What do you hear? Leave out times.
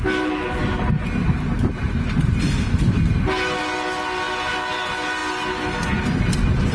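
Diesel freight locomotive's air horn sounding for a grade crossing, a chord of several steady tones.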